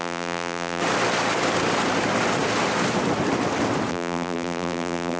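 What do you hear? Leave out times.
Steady rush and splash of water from a dragon boat crew's paddles, mixed with wind on the microphone. The noise swells and eases several times, with a faint low hum beneath at times.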